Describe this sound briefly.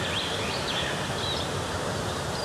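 Steady rush of a waterfall, with birds chirping and singing over it in short calls and whistled notes.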